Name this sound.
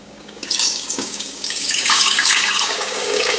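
pouring water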